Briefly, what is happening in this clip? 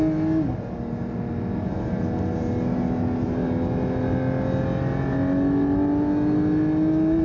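Porsche 911 GT3 (992)'s naturally aspirated flat-six on its stock exhaust, heard from inside the cabin while accelerating. It pulls in four long runs, each climbing steadily in pitch before dropping away.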